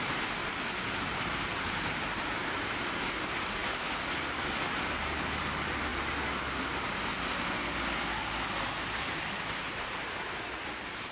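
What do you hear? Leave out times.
Cars driving through a flooded street, their tyres churning and spraying floodwater in a steady rushing hiss, with the low engine hum of passing cars.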